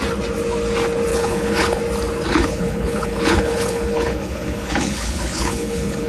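A horse eating hay from the stall floor: irregular crunching and rustling of hay as it chews, over a steady hum.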